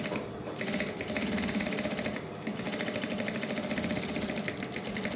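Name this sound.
sewing machine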